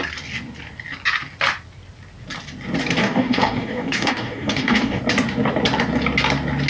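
Plastic exercise wheel spinning as a sugar glider runs in it, giving irregular clicking and rattling. It goes quiet briefly about one and a half seconds in, then the rattling resumes more steadily.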